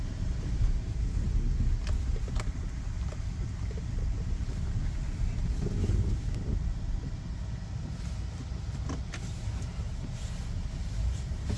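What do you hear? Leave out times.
Car heard from inside its cabin while driving: a steady low rumble of engine and road noise, with a few light clicks.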